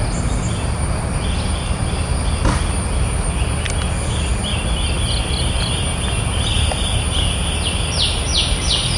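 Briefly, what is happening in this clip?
Forest ambience: a steady high-pitched insect drone.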